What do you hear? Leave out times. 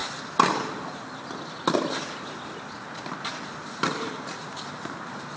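Tennis rally.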